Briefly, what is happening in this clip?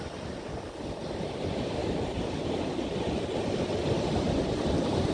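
Sea waves breaking and surging up a shingle beach of rounded pebbles.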